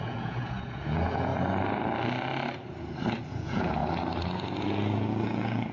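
Scania R500 V8 truck engine with an open straight-through exhaust, pulling a loaded container trailer and accelerating past. It gets louder about half a second in, dips briefly about two and a half seconds in, rises again, then falls away near the end.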